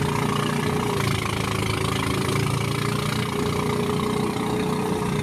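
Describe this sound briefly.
Engine-driven rice thresher (mesin perontok padi) running steadily as rice stalks are fed into its drum: a constant machine drone with a high hum that wavers slightly in pitch.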